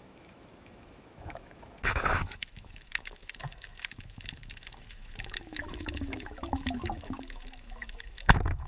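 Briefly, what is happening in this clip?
Underwater water noise through a camera housing.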